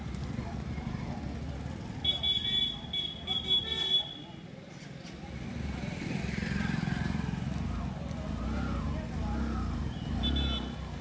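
Outdoor street sound with a steady low engine rumble of passing traffic. Short high-pitched horn beeps sound in a cluster about two and a half to three and a half seconds in, and again briefly near the end.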